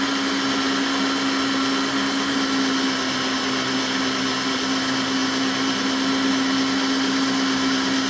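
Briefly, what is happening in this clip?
Cordless drill running steadily under light pressure as it drills out a copper rivet through a leather stirrup-buckle tongue.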